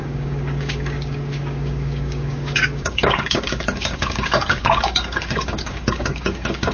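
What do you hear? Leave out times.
Kitchen sounds of making scrambled eggs: two sharp taps as an egg is cracked on a glass mug, a quick run of utensil clinks.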